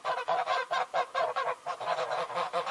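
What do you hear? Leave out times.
Flock of white domestic geese cackling and honking, many short calls overlapping in quick succession.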